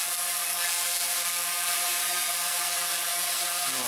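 DJI Phantom 3 Advanced quadcopter hovering overhead: the steady, even hum and whine of its four motors and propellers. The drone is carrying the extra weight of an attached flashlight, which makes its noise a little louder.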